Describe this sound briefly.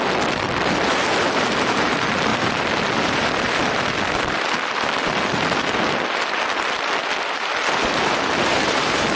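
Wind from the glider's flight buffeting a camera microphone mounted on a hang glider: a loud, steady rushing with crackle.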